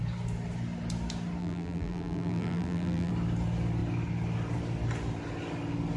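A machine running steadily with a low, even drone, joined by a few faint clicks about half a second in.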